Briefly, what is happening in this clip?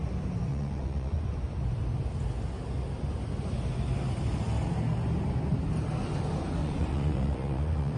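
Road traffic of cars and SUVs passing through an intersection: a steady low rumble of engines and tyres on wet pavement.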